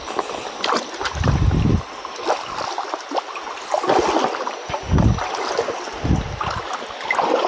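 Water sloshing and splashing in irregular surges as feet wade through a shallow stream, with scattered clicks and rustling from handling a fish and a wire stringer.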